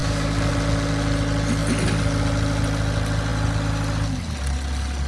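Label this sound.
motor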